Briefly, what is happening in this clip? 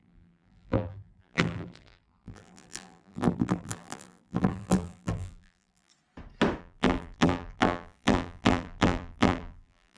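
Ball-pein hammer blows on copper rivets in a wooden clinker plank, knocking them out to free a split section of plank.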